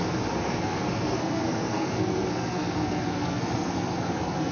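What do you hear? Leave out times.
MTR M-Train metro train running, with a steady loud rumble and hum.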